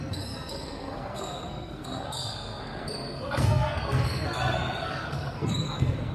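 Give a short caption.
Basketball dribbled on a hardwood gym floor in repeated thumps, with many short high sneaker squeaks and players calling out in a large echoing hall.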